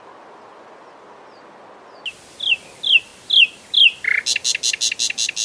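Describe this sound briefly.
Nightingale singing: four phrases, each of repeated whistled notes that speed up into a fast, loud rattling trill.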